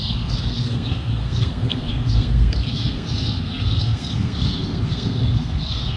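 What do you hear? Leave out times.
Birds chirping in quick, repeated short calls over a steady low outdoor rumble.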